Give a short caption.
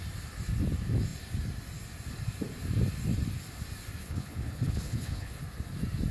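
Steam hissing steadily from a GWR Manor-class 4-6-0 steam locomotive as it stands in steam on a turntable being turned.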